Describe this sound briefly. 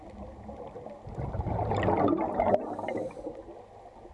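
A scuba diver breathing through a regulator underwater.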